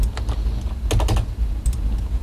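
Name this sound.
computer keyboard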